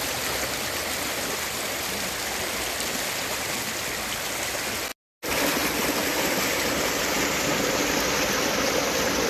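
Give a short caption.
Muddy creek water rushing and churning over rocks in a steady rush.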